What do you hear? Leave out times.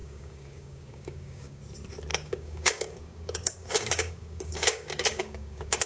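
Metal latch on a sliding balcony door being worked by hand: a quick run of sharp clicks and rattles.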